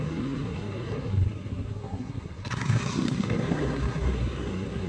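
Small automatic scooter engine running and revving unevenly on a rough trail, its note rising and falling, with a rush of hiss joining about two and a half seconds in.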